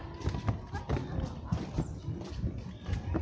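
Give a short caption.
Footsteps of several people walking on a plank boardwalk: irregular hollow knocks of shoes on the boards. People's voices are talking in the background.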